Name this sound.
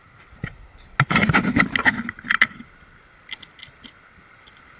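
cast net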